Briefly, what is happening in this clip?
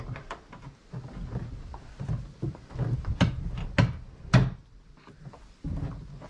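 Plastic clips of a Ford Kuga's tailgate interior trim panel popping and the panel knocking as it is pried loose with a plastic trim removal tool: a string of irregular sharp clicks and knocks.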